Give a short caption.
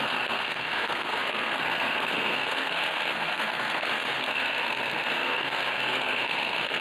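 Vitamix blender motor running at speed, churning a liquid mix of raw eggs, broth and whole supplement capsules, with a faint whine that comes and goes.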